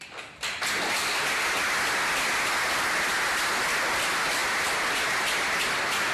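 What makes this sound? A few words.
applause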